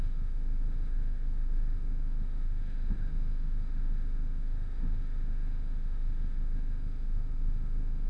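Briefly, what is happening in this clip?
Lotus with a Milltek aftermarket exhaust idling steadily, heard close up at the tailpipes as a low, even rumble.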